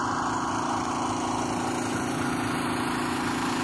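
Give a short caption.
A small engine running steadily at a constant speed, a continuous even hum.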